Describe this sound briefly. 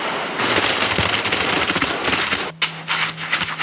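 Dry concrete mix pouring out of paper sacks into a wheelbarrow tub, and a hoe scraping and knocking through the mix against the tub.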